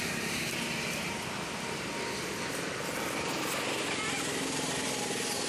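A steady engine drone, getting louder about three and a half seconds in.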